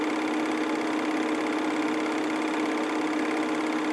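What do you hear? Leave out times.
Home-movie film projector running: a steady mechanical whir with a constant hum, unchanging throughout.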